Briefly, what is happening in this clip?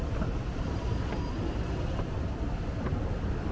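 Steady, loud low rumble of subway station noise, of the kind a running train makes, with a few faint short tones over it.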